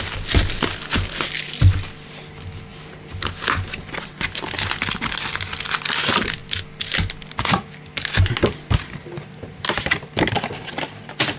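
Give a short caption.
Pokémon booster boxes being torn open and their foil-wrapped booster packs crinkling as they are lifted out and stacked, in irregular bursts of tearing and rustling with light knocks between.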